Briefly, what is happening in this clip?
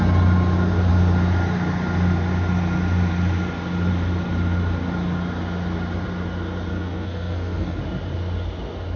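Northern class 158 diesel multiple unit pulling away from the platform, its diesel engines' steady low drone fading as it recedes.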